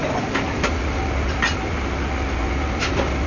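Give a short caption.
Commercial kitchen noise: a steady low rumble, with scattered sharp clinks and clatters of metal cookware and utensils.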